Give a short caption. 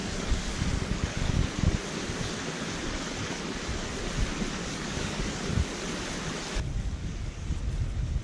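Steady rush of a small mountain stream close to the microphone.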